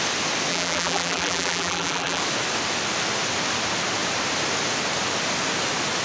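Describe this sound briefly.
Maruti 7.5 HP two-cylinder air compressor on a 500-litre tank.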